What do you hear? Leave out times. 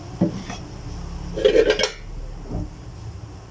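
Metal spatula knocking and scraping against a metal wok while stirring pork steak in sauce.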